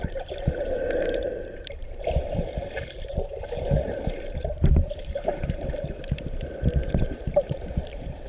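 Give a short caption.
Muffled underwater water noise picked up by a GoPro camera held below the surface.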